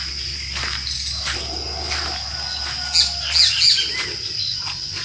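A steady high-pitched insect drone with footsteps on a dirt track about every two-thirds of a second. A quick burst of bird chirps about three seconds in is the loudest sound.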